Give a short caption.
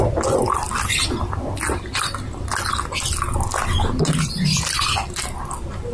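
A person chewing food, faint, with many small mouth clicks and smacks of lips and tongue.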